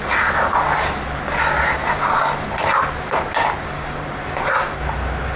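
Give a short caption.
Spatula scraping and knocking against a metal kadhai while stirring thick, nearly cooked chana dal and jaggery paste (puran): irregular short scrapes with a few sharp clicks.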